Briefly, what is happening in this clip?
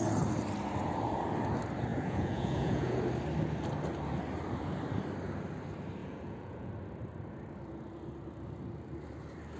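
Road noise from a bicycle ride through city streets: a steady rush of wheels, wind and traffic.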